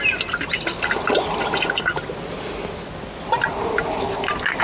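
Olive oil poured from a bottle into a hot stainless steel gastronorm pan, dripping and pattering with many small ticks. The pour tails off about halfway through, and a few sharper clicks follow near the end.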